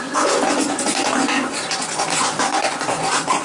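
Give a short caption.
Putty knife scraping and stirring thick paste in a small plastic tub: a quiet run of irregular scrapes and taps of the blade against the tub's sides and rim.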